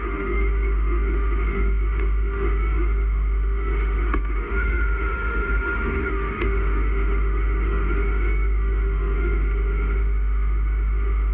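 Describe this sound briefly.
Aprilia Tuono Factory 1100's V4 engine running steadily at low speed through a baffled Austin Racing GP1R exhaust can, heard close up from an onboard camera.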